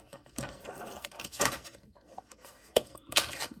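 Cardstock pieces being handled and folded along their score lines: a few short, crisp paper rustles and taps, the sharpest right at the start and another cluster about three seconds in.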